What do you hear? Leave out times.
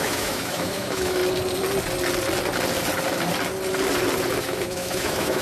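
Vacmaster bagless upright vacuum running on carpet with a steady motor tone, under a constant crunchy clatter of small hard debris being sucked up and rattling through the nozzle and into the clear dust cup.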